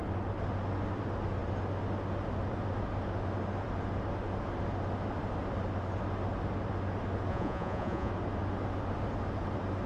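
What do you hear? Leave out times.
Caterpillar motor grader's diesel engine running at a steady, unchanging speed: a loud constant low drone with no revving or breaks.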